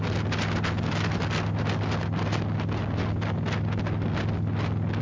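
Wind buffeting the microphone on a moving motorboat, over the steady low drone of the boat's engine.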